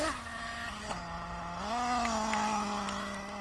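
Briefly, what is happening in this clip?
Radio-controlled off-road car's motor running and revving as it drives.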